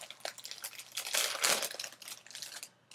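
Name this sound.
food wrapper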